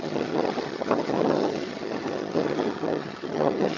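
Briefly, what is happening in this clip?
Tractor engine running as it pulls a plow through the field, heard under wind buffeting the microphone in irregular gusts.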